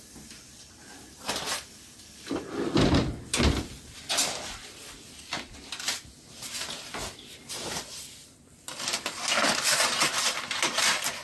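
Scattered clunks and knocks as a foil-covered disposable aluminium tray is slid off the oven rack and set down on a stone counter. About nine seconds in, a dense, louder crinkling starts as the aluminium foil cover is pulled back from the tray.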